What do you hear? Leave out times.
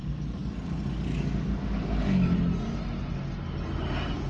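Small motorcycles and scooters riding past one after another, over a steady low engine hum.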